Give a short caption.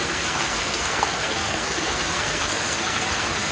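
Heavy rain pouring down steadily, a dense even hiss of drops.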